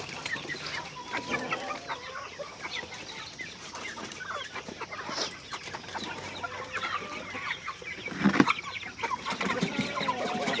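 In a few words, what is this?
chicken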